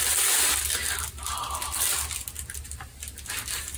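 Tissue paper rustling and crinkling as a wrapped gift is unfolded, loudest in the first second, then dying down to faint rustles.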